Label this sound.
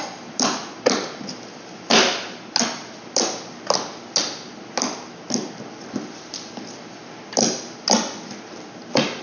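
slime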